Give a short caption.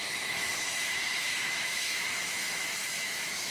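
F-16 fighter jet engine noise as the jet flies past, swelling slightly.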